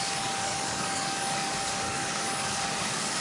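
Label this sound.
aircraft engine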